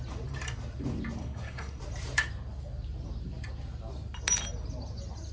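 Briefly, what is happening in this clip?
Small metallic clicks and taps of hand tools and parts on a bicycle's crank and chain area.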